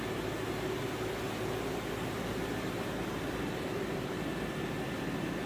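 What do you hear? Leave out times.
A tractor and the Lewis Poultry Housekeeper litter de-caker it drives, working as crusted chicken litter is unloaded onto the pile.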